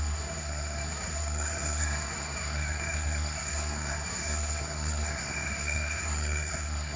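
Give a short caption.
Freight train of tank cars on the track: several steady high whining tones over a low rumble that swells and fades in a steady rhythm.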